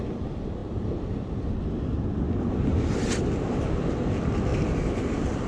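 Steady wind rumbling on the microphone over the wash of ocean surf against rocks, with a brief scratch about halfway through.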